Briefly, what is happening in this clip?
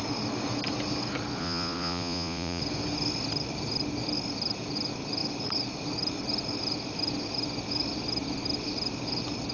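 Night insects chorusing: a steady, fast-pulsing high trill with a low steady hum beneath.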